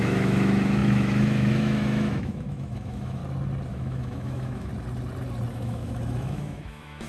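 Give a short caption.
Monster truck engine revving hard as it accelerates.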